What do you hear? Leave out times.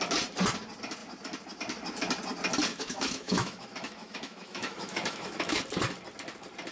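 Associated 1.75 hp air-cooled hit-and-miss engine running.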